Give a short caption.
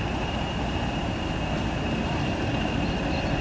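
Class 20 diesel locomotive D8098, an English Electric 8SVT turbocharged engine, approaching along the platform with its train.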